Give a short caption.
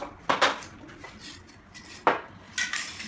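Spray paint cans being handled: a series of sharp clicks and knocks.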